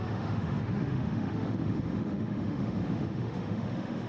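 KLM Boeing 747-400 jet engines rumbling steadily as the airliner climbs away after takeoff.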